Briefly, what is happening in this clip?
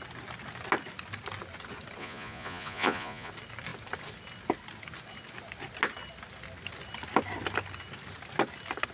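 Kitchen knife cutting and peeling the tough skin of a whole breadfruit.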